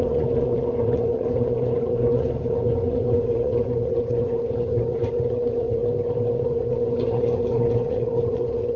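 Steady machine hum at one constant pitch over a low rumble, unchanging throughout, with faint scattered rubbing of a cloth polishing a metal ring.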